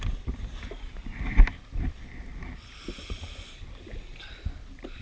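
Small waves lapping and slapping against a jet ski's hull, with a couple of dull knocks a little under one and a half seconds in.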